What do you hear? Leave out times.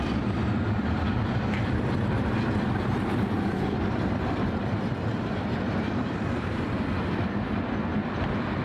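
A tram runs along street track.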